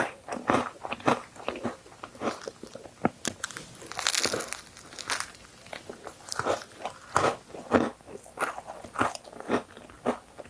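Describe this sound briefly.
Crunchy bites and chewing of an Oreo whipped-cream crepe rolled into a cone: many irregular crisp crackles with wet, soft chewing between them.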